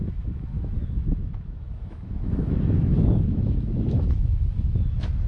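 Wind buffeting the microphone: a low, uneven noise that grows louder about two seconds in, with a few faint clicks over it.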